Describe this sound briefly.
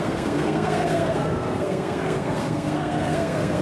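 Small boat's outboard motor running steadily at cruising speed, with water and wind noise around it.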